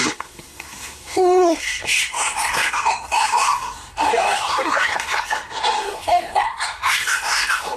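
A baby laughing hard in repeated bursts of belly laughter, starting about a second in.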